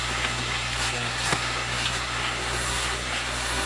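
Steady low hum of a generator engine running, unchanged throughout.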